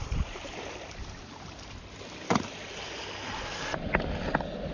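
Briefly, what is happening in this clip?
Wind and waves washing on the shore.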